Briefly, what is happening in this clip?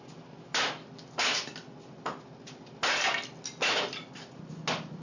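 Wood paneling and furring strips being torn off a concrete basement wall with a hammer: irregular loud knocks and cracks of wood breaking away, with boards clattering as they are dropped.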